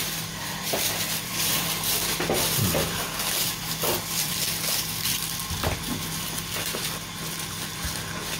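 Thin plastic bag crinkling and rustling in a series of irregular crackles as it is worked over a hand and pressed onto a soft, sticky ube halaya on a plate. A low steady hum runs underneath.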